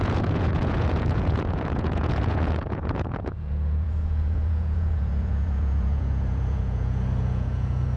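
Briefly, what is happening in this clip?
Patak prototype roadster driving on a city street.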